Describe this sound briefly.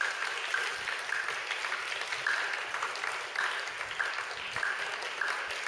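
Audience applauding.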